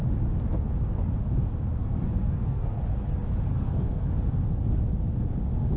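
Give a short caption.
Steady low rumble of wind on the microphone and rolling road noise from a velomobile riding along at an even pace.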